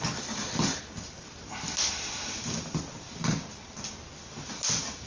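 Fingers picking and scratching at the tape on top of a cardboard box, with a few sharp clicks about a second and a half apart.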